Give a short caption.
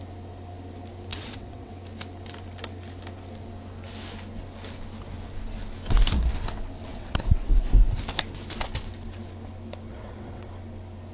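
Rolled-paper toy gun being handled: irregular paper rustling and crinkling with scattered light clicks and taps.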